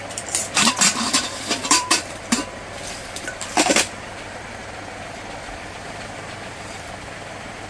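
Lid of a non-stick handi pressure cooker being twisted open: a run of clinks and knocks against the pot rim, then a louder clatter about three and a half seconds in as the lid is laid down. A steady low hum runs underneath.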